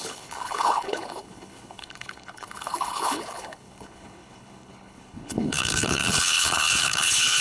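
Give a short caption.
Water at the river's edge being scooped and poured.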